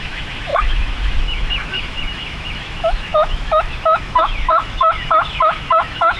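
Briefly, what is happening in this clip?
Wild turkey yelping: two runs of about a dozen evenly spaced notes.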